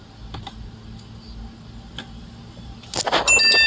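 A faint steady low hum, then about three seconds in a loud clatter of handling clicks followed by a high metallic ringing of several tones that starts in quick succession and carries on until it cuts off.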